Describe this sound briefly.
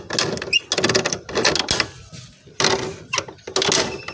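Hero Honda motorcycle's kick-start lever worked by hand on a kicker that fails to start the bike: rapid, irregular metallic clicking and rattling.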